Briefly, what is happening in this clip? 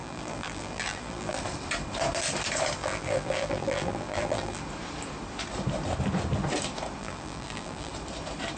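Knife cutting into a roasted half suckling pig on a bamboo chopping board: a scattering of sharp clicks and scrapes as the blade goes through skin that is still a bit leathery rather than crisp.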